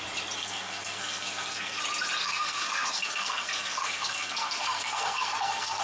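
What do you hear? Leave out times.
Water running from a tap and splashing into a sink.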